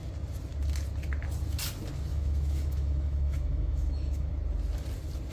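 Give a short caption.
A steady low background rumble, with a few faint light taps and clicks.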